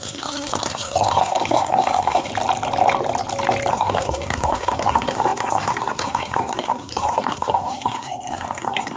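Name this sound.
liquid pouring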